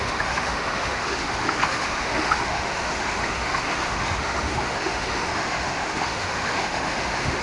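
A shallow stream running steadily over rocks and stones, with a few faint brief clicks.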